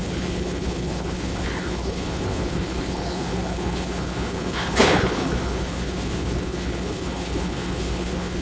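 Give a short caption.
Steady low room hum in a pause between talk.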